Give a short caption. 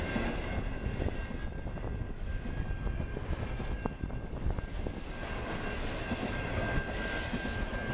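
Intermodal freight train's trailer-carrying flatcars rolling past at close range: steady rumble of steel wheels on rail with frequent sharp clicks from the wheels and a thin steady high ringing tone.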